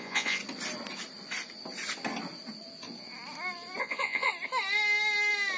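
Rattling and knocking of a wheelbarrow pushed over concrete, then a toddler crying: a few short sobs about three and a half seconds in, then one long cry that falls in pitch. The child is crying because the wheelbarrow ride has stopped.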